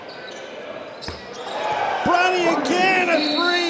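Live court sound of a basketball game in a gym: a single sharp knock about a second in, then louder crowd noise with drawn-out pitched shouts from about two seconds on.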